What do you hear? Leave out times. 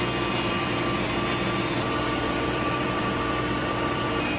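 A King Industrial 5 hp 20-inch planer with a spiral carbide cutterhead running with a steady, even hum while a board is fed through it.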